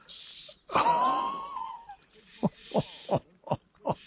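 A person's wordless voice: a high exclamation about a second in, then a run of short breathy gasps, about three a second, in the second half.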